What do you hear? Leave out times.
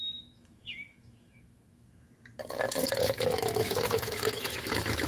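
Water poured from a plastic bottle through a collapsible funnel into a plastic spray bottle.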